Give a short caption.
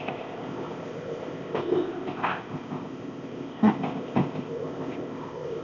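Odakyu 1000-series electric train running, heard from inside the passenger car: a steady electric motor whine over running noise.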